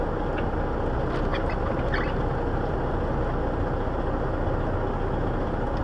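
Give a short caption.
Semi truck's diesel engine running steadily, heard from inside the cab.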